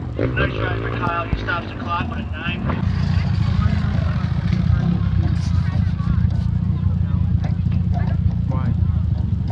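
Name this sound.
voices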